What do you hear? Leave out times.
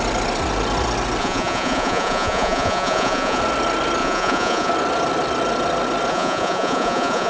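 Chevrolet Tornado pickup's four-cylinder engine idling steadily under the open hood, with a steady high whine over the running noise.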